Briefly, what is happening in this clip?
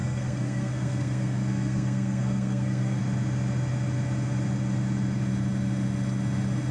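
Boeing 737-200's Pratt & Whitney JT8D turbofan engines running at a steady idle, heard from inside the cabin while the airliner holds on the runway before takeoff.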